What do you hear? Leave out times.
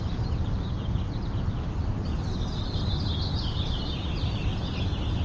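Outdoor birdsong: several birds singing and chirping over a steady low background hum.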